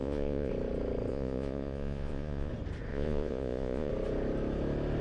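Motorcycle engine pulling uphill in a low gear, heard from the rider's seat. The engine note breaks off briefly about three seconds in, then picks up again.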